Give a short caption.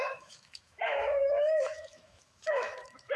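Young hound baying on a rabbit trail: about six drawn-out bays.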